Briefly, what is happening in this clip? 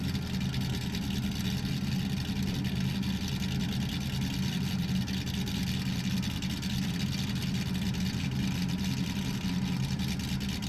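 Drag boat's exposed inboard engine running at a steady, unchanging speed while the boat is underway, kept easy during its break-in period.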